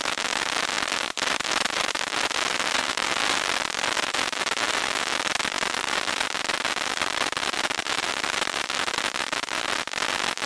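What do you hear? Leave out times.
World Class Fireworks 'Time to Shine' 200-gram consumer fountain spraying sparks.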